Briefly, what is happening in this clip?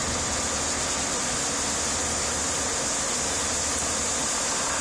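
Steady hiss of pressurised water jetting from the bottom of a coiled-tubing drilling mud motor during its function test, pumped at about 2 barrels a minute and 2,000 psi. A steady engine rumble runs underneath.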